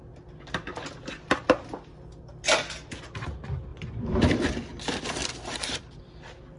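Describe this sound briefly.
Handling sounds: a few scattered clicks and knocks.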